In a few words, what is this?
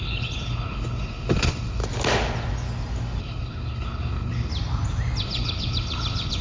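softball catch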